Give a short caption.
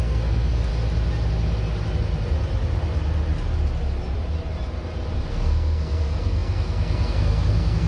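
Scania N230UD double-decker bus on the move, heard from the upper deck: a steady low rumble from its five-cylinder diesel engine and running gear.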